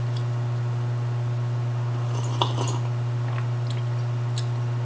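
Steady low hum with a few faint clicks and quiet mouth sounds of someone sipping hot hotel coffee, the clearest about two and a half seconds in.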